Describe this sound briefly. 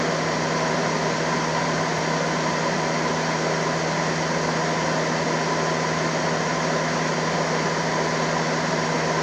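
Steady mechanical hum over a hiss, with a low drone and a fainter higher tone.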